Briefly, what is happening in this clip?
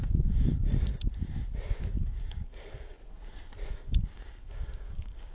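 Wind rumbling on the microphone and a road bicycle rattling over rough chip-seal asphalt, with irregular knocks.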